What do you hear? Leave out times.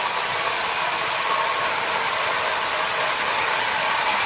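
Sawmill machinery running with a steady mechanical noise, changing abruptly in character a few times.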